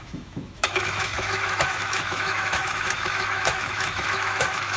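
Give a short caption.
ZCUT-2 automatic rotary-disc tape dispenser running, with a steady motor hum and repeated sharp clicks.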